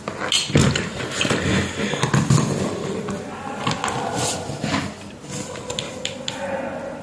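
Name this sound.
wire connector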